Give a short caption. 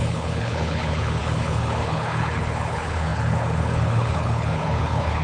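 Passenger hovercraft coming on at speed: a steady low drone from its engines and twin ducted propellers, over a broad rushing noise of air and spray blown out from under the skirt.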